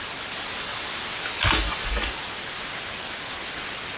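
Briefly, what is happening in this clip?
Computer keyboard typing.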